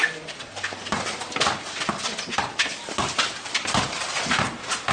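Basketball dribbled on a concrete court: a run of sharp, irregular bounces, several a second.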